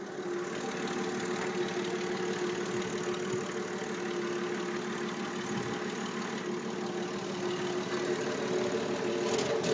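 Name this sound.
truck engine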